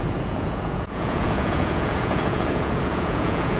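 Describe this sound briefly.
Steady rumble of jet airliners landing: an Airbus A330 touching down and rolling out.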